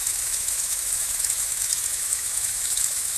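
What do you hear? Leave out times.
Steady high-pitched insect chorus, an even shrill hiss with fine crackle, over a low rumble.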